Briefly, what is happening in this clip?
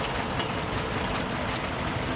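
Vintage stationary engines running steadily, a continuous mechanical rumble with scattered light clicks.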